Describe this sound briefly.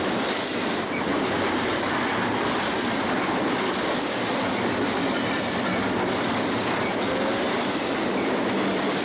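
Double-stack intermodal freight cars of a BNSF train passing close by, with the steady, loud noise of steel wheels running on the rails.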